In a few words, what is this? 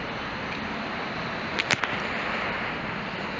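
street ambience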